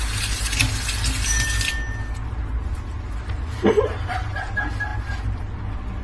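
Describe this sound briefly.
Kitchen tap running, its stream splashing into a steel sink.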